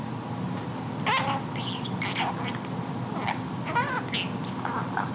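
Pet budgerigar (budgie) giving a string of short, scattered chirps and chattering calls, some sliding in pitch and some very high and thin.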